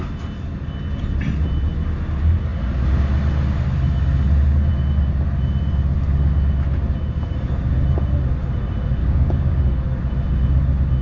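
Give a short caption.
Scania S650's V8 diesel engine pulling the truck away slowly, heard from the cab.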